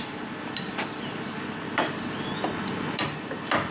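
About five sharp metal clicks and clinks at uneven intervals, as a socket on a long breaker bar is fitted onto an 18 mm brake caliper carrier bolt.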